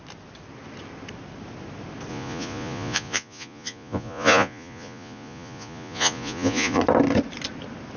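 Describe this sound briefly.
Scissors cutting a sheet of self-adhesive plastic rhinestone strips: a few separate sharp snips and clicks.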